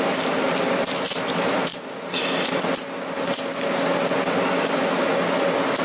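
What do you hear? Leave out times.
Small metal clicks and taps, irregular and scattered, as a quick-release plate is handled and slid into a Falcam F38 quick-release base.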